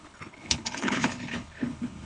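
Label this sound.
recoil starter spring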